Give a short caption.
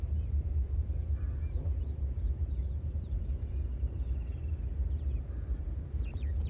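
Ford 1910 tractor's three-cylinder diesel engine running steadily, heard as a low rumble.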